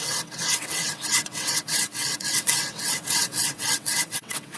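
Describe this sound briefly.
Hacksaw cutting steel held in a bench vise.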